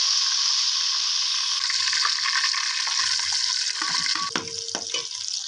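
Hot oil sizzling steadily in a metal cooking pot. About four seconds in there are a few clinks as sliced onions are tipped in from a bowl.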